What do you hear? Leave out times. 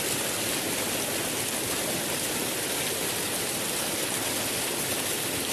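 Running water of a river or waterfall rushing steadily, an even wash of noise that does not change.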